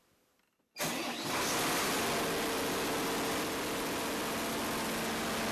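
Diesel generator set started from its control panel: quiet for about a second, then the engine catches and settles into a steady, loud running hum. It is running to charge the station's storage batteries.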